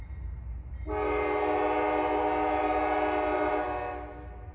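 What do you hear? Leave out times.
Nathan K5LA five-chime horn on an approaching Norfolk Southern GE diesel locomotive sounding for a grade crossing.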